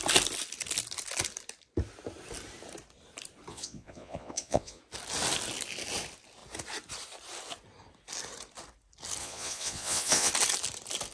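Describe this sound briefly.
Cardboard box and plastic packaging being handled during an unboxing: plastic bags crinkling and cardboard rubbing and rustling.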